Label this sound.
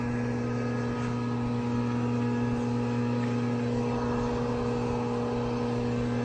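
grinding machine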